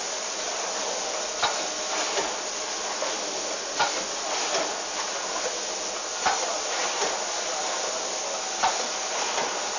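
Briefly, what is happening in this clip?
Full-pneumatic pouch packing machine running through its cycle.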